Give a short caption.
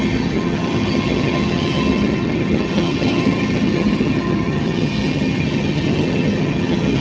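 Express passenger train passing at high speed behind a WAP-7 electric locomotive.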